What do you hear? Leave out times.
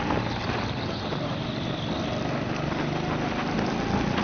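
Go-kart engines running, heard from onboard a kart, their pitch slowly rising and falling as the karts speed up and slow through the corners.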